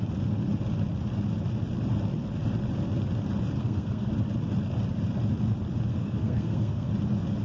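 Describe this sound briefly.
Steady cabin noise of a Chevrolet car driving at highway speed in heavy rain: tyres running on the wet road and a low engine drone.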